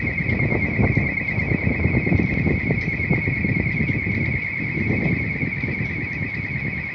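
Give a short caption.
A steady, high-pitched warbling tone holds throughout, over uneven low rumbling noise.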